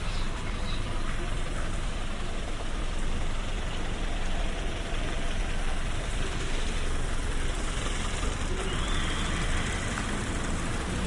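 Steady outdoor street ambience dominated by the low rumble of vehicle engines and traffic, with no distinct sudden sounds.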